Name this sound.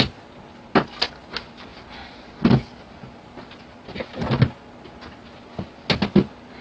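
mallet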